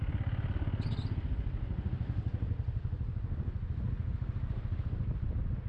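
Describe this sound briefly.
Royal Enfield Bullet's single-cylinder engine running steadily at low speed on a rough, wet gravel road, with wind noise on the helmet microphone.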